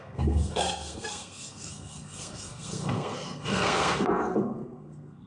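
Whiteboard duster wiping marker writing off a whiteboard in several scraping strokes, with a sharp knock about four seconds in.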